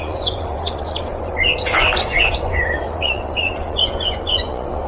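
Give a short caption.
Birds chirping in many short, quick notes, over a steady low background rumble.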